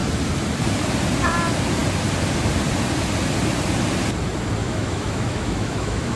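A steady, even rushing noise whose tone shifts slightly about half a second in and again about four seconds in, with a brief high chirp about a second in.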